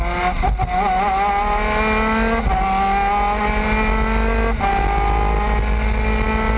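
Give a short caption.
PVP two-stroke superkart engine heard onboard at racing speed.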